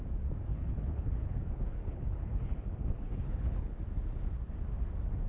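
Airflow buffeting the camera's microphone during paraglider flight, a steady low rushing noise.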